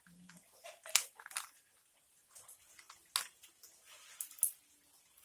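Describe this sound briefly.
Irregular light clicks and knocks of plastic play-dough molds and tools being handled and pressed inside a plastic basin.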